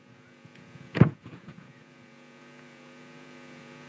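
Steady electrical hum carried through the microphone sound system, a stack of even tones that grows slightly louder, with one brief vocal sound about a second in.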